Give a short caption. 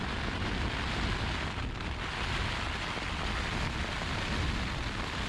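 Storm-force wind and heavy rain battering a Hilleberg Soulo tent, heard from inside: the tent fabric shaking under a continuous loud rushing noise with a heavy low rumble.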